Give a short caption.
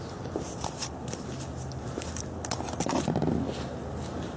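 Scattered light clicks and taps on a hard floor.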